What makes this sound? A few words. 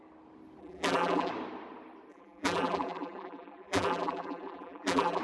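pistol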